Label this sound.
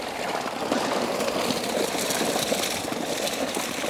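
water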